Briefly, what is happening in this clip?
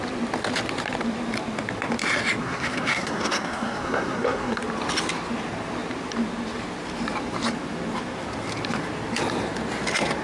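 Irregular clicks and taps of a WEG CFW500 frequency inverter's plastic housing and control circuit board being handled and pressed together as the board is fitted back into its case.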